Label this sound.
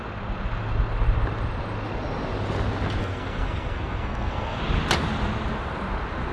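traffic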